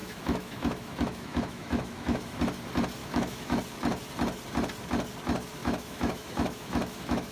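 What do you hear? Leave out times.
Sheet-metal stamping press running continuously while punching motor-core laminations.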